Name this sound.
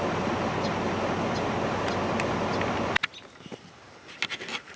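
ambient noise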